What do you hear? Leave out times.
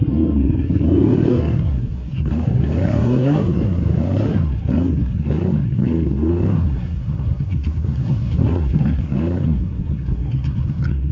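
Big-bore V-twin engine of a modded 2015 Can-Am Renegade ATV, through an aftermarket HMF exhaust, revving up and down again and again under load in mud, with clattering and knocks from the machine.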